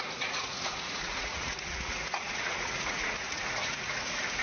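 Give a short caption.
Heavy rain mixed with hail falling on concrete and a wet road: a steady hiss of rain with occasional sharp ticks of hailstones striking.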